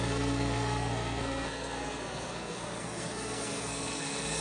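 Liebherr R940 Demolition excavator's diesel engine running under load. The engine note eases off after about a second and a half and picks up again near the end.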